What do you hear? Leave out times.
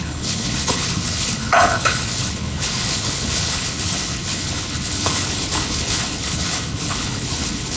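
Canned tuna being mixed by hand in a bowl, a thin plastic glove crackling and rustling with soft squelches and scattered light clicks.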